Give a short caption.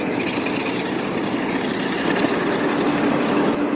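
High Speed Train (Class 43 power car) running with its diesel engine working, along with wheel and rail noise as the train moves past.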